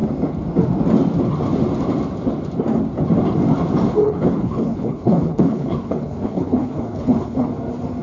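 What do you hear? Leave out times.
Shizuoka Railway 1000 series electric train running on the line, heard from inside the car: a steady rumble of running noise with scattered clicks and knocks from the wheels and track.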